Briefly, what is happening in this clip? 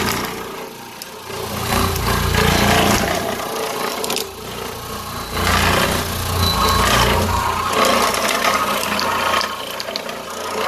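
Carpet-cleaning machine working a carpeted staircase, running steadily.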